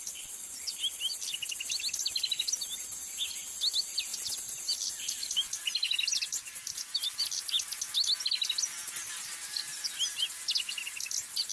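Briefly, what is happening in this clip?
Summer marsh ambience: small birds chirping many times over a steady high insect buzz.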